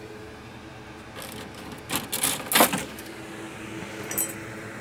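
Clatter of loose laptop logic boards being picked through and shuffled, hunting for donor resistors: a handful of sharp knocks about a second and a half to three seconds in, the loudest near the three-second mark, and one more knock near the end, over a steady low hum.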